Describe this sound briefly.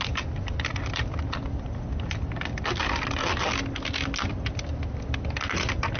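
Clear plastic transfer film crinkling and crackling in irregular bursts as hands handle it and peel it back from a vinyl decal, over a steady low hum.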